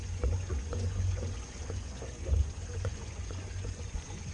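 Water trickling and splashing around a boat over a steady low rumble, with scattered small knocks.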